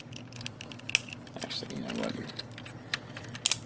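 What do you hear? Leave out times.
Plastic parts of a TFC Phobus Divebomb transforming figure clicking and rattling as they are handled and pushed into place.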